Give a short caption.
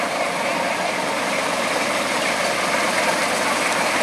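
Kubota DC108X combine harvester's diesel engine and threshing machinery running steadily under load as it cuts rice, growing steadily louder as it approaches.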